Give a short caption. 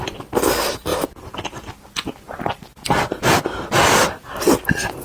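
Close-miked eating of instant noodles: wet chewing and lip smacks in a quick irregular series, with several longer slurps as strands of noodles are drawn into the mouth.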